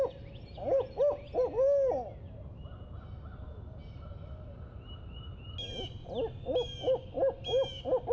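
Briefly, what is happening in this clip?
Owl hoots traded back and forth between a hunter hooting an owl locator call with his voice and a wild owl answering. The hoots come in three rhythmic bouts of several notes each, used to try to make a roosted turkey gobble.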